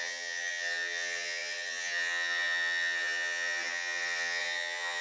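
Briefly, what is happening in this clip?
Electric dog grooming clippers running steadily with a high whine, shaving a standard poodle's coat.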